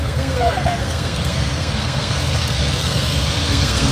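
Sel roti batter sizzling as it deep-fries in a pan of hot oil, the sizzle growing louder over a steady low hum.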